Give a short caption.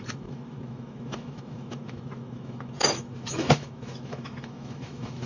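Small clicks and knocks of dishes and utensils being handled, over a steady low hum.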